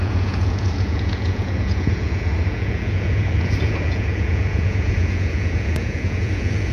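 Steady low rumble of heavy construction machinery engines running, over a continuous noisy hiss.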